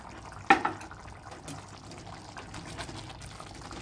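Melted ghee spooned and poured into thick carrot halwa simmering in a kadai, with one sharp knock of the spoon against metal under a second in, then faint bubbling and ladle stirring.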